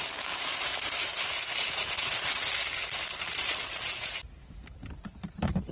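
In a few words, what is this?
electric kettle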